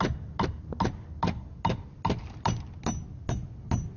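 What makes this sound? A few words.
hammer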